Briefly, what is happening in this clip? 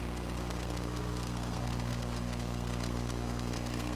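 Steady electrical hum of several low tones with hiss, from the microphone and sound-system chain.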